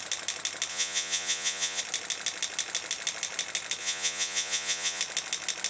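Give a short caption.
Homemade pulse motor running, its open-air reed switch clicking shut and open in a fast, even train as the rotor's neodymium magnets sweep past and the coil is pulsed.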